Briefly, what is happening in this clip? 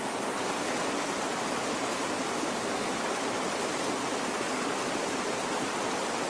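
Steady, even rush of a running stream.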